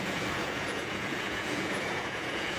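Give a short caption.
Diesel-hauled freight train passing close by.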